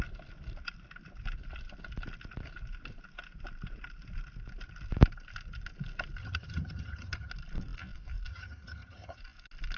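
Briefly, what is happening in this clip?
Underwater sound picked up through an action camera's waterproof housing.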